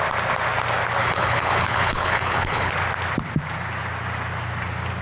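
Audience applauding, individual claps standing out, the clapping dying away about three seconds in and leaving a low steady hum.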